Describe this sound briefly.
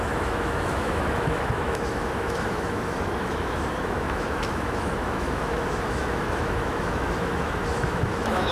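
Steady city street noise: a continuous rumble with a constant hum, broken by a few faint clicks.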